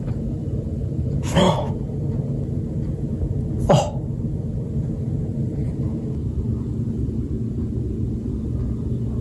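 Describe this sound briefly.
A steady low rumble.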